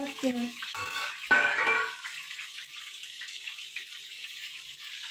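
Stuffed capsicum pieces sizzling in oil on a flat griddle pan, a steady hiss: the 'suy' sound that tells the cook the pieces have steamed through and are ready to be turned and fried. A brief louder noise comes about a second in.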